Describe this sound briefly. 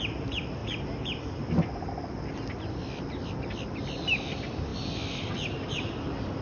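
Birds chirping in runs of quick, short notes, several times over, with a steady high insect drone behind them.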